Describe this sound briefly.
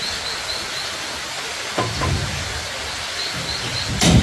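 Hammer blows on bamboo.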